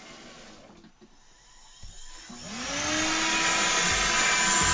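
Onefinity CNC router running: fairly quiet at first, then about two and a half seconds in a motor spins up with a rising whine that levels off into a loud, steady whir.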